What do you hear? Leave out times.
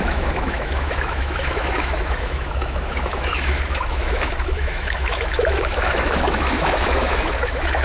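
Sea water lapping and washing against breakwater rocks, a steady watery wash with faint splashes, under a constant low rumble of wind on the microphone.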